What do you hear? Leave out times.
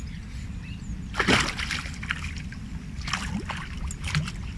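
A hooked carp splashing at the surface close to the bank as it is played.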